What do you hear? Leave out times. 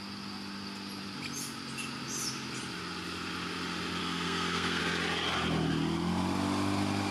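A motor vehicle drives past.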